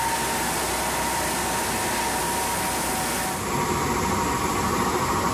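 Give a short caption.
KÜNDIG combined wide-belt sanding and brushing machine running as solid wood parquet pieces pass through on its feed belt: a steady mechanical rush with a faint steady whine.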